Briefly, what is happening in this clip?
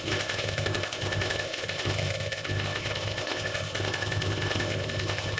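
Sewing machine running steadily, stitching lace trim onto a blouse edge.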